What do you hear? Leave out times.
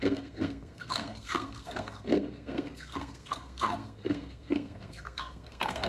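Hard ice cubes bitten and crunched close to the microphone.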